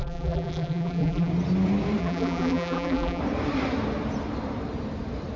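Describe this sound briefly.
City street traffic rumble.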